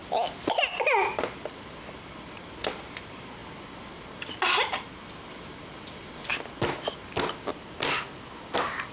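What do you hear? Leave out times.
Baby fake coughing.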